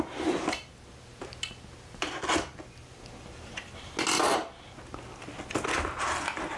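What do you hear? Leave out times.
Cardboard product box being opened and handled: scattered clicks, scrapes and knocks of flaps and packaging.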